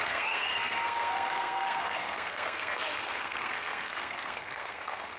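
Audience applauding, dying away gradually.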